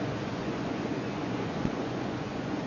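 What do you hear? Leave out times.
Steady, even roar of breaking ocean surf.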